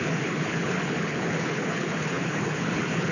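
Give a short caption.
Steady rush of fast-flowing river water, an even, unbroken noise.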